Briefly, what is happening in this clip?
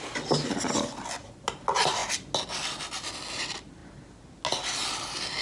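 Scraping against a mixing container, broken by short pauses and a few sharp knocks, as the last of the gypsum cement mix is scraped out into a silicone mold.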